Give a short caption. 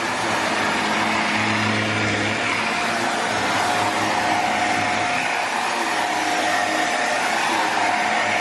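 Shark upright vacuum cleaner running on carpet, its pitch wavering as it is pushed back and forth.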